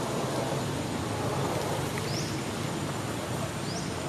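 Steady outdoor background noise, with two short high chirps about two and four seconds in.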